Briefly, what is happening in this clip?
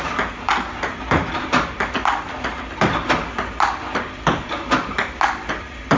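Table tennis drill with an iPong Pro ball-feeding robot.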